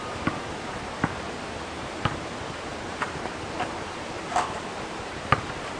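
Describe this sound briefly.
Basketball bouncing on asphalt along with players' footsteps.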